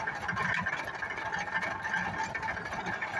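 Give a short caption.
Antique belt-driven stationary baler running.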